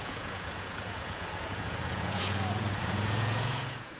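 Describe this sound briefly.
A motor vehicle's engine running, growing louder and stepping up in pitch as it accelerates.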